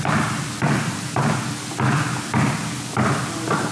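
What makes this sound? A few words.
basketball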